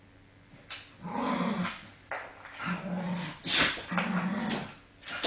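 Staffordshire bull terriers play-fighting and growling. The growls come in several rough bursts after a short quiet start, then give way to a quick run of sharper, shorter sounds near the end.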